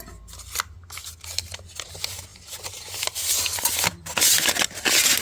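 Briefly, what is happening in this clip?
Handling noise.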